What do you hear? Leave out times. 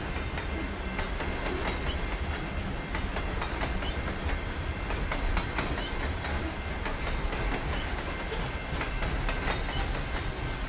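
Canadian National freight train's open-top hopper cars rolling past: a steady low rumble of steel wheels on rail with an irregular clatter of wheels over the rail joints.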